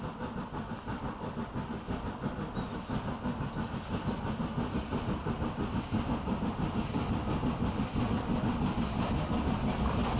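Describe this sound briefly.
Steam locomotive hauling a passenger train, approaching and passing close by.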